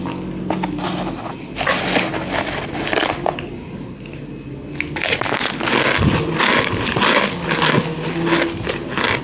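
Compressed cornstarch (baby powder) chunks crunching in rapid crisp crackles. A short group comes about two seconds in, then a longer, louder run from about five seconds until near the end.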